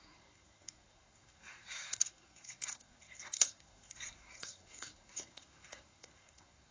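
Cat biting and chewing a dried sprat held in the fingers: a run of sharp, crackly crunches, the loudest about two and three and a half seconds in.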